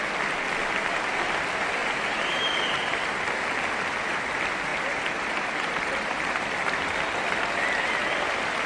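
Steady applause from a large audience, many hands clapping at once.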